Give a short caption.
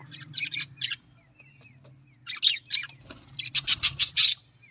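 A flock of budgerigars chattering and warbling in repeated bursts of fast, high chirps, with short pauses between the bursts.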